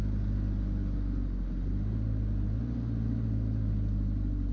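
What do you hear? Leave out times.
Vehicle engine running steadily under way, with road noise.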